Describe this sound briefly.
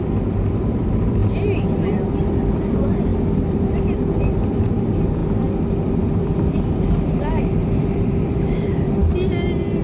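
Steady cabin noise of an Airbus A320 taxiing: a low rumble of engines and wheels on the ground with a steady hum over it.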